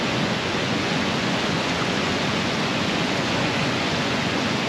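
Whitewater river rapids rushing over boulders: a steady, loud, even roar of falling water.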